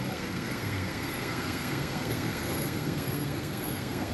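Rain falling on a wet street mixed with the steady noise of passing traffic; a vehicle's engine close by fades out at the very start.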